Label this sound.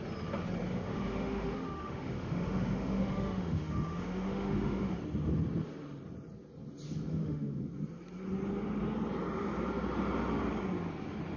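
garbage truck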